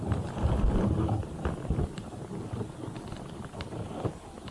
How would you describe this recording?
mild wind. diy "stick" contact microphone sticked into ground right at reed roots.